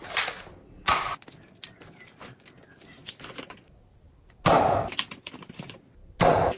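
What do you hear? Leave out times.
Plastic toy foam-dart blaster being handled and worked, giving about six sharp plastic clicks and snaps at irregular spacing.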